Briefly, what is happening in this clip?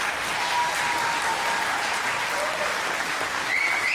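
A large concert hall audience applauding steadily, with a few voices shouting and cheering over the clapping.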